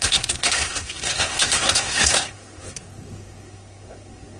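Rattling and clinking of wires and small plastic connectors being handled for about three seconds, stopping suddenly.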